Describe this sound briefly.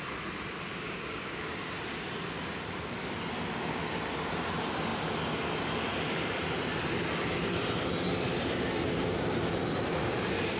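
Boeing 737 jet engines spooling up for takeoff: a high whine over jet noise that grows steadily louder.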